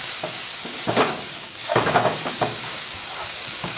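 Chicken strips and scrambled egg sizzling in hot oil in a wok while being stir-fried. A wooden spatula scrapes across the pan a few times.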